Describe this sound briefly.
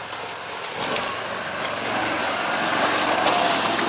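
Argo amphibious all-terrain vehicle's engine running as it drives closer over dry leaves.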